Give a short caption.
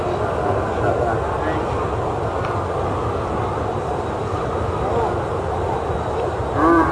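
Distant shouts and calls of players across an outdoor sports field.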